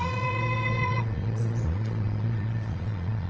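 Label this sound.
chicken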